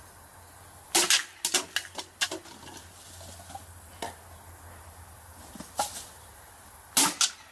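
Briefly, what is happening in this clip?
Sharp clicks and taps of a kitchen knife's blade against a plastic beer bottle as the blade is lined up for a slash.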